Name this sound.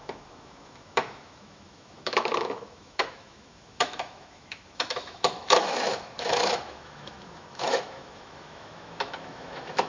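plastic parts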